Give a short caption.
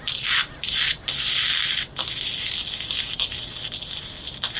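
Rasping back-and-forth strokes of hand abrasive work on a machete.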